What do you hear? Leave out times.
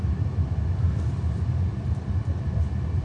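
A steady low background rumble with no distinct knocks, clicks or tool sounds.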